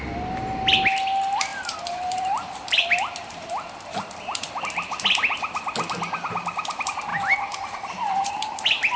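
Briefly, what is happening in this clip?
Several birds chirping and calling.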